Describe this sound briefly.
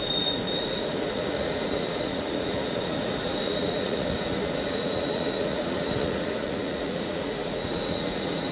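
Fighter jet engine heard from the aircraft, a steady roar with a high turbine whine.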